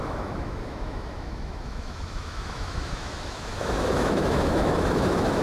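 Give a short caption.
Small waves of the English Channel breaking on a shingle beach.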